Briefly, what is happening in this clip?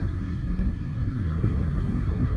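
Enduro motorcycle engine heard from the rider's own bike, rising and falling in pitch as the throttle is worked along a trail.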